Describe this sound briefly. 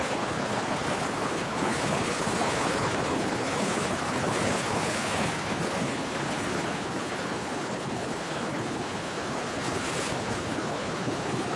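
Ocean surf breaking and washing ashore.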